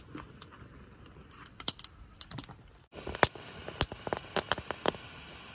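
Steel ladle stirring milk tea in a steel pot and clinking against its side: a few light clicks at first, then, after a brief break about three seconds in, a quicker run of sharp clinks, several a second.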